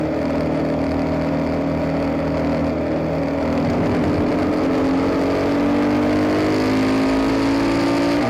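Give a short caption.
Formula Vee race car's air-cooled Volkswagen flat-four engine heard onboard, running at racing speed with the revs climbing and falling through the gears and corners.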